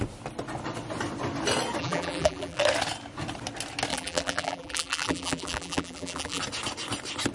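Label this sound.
ice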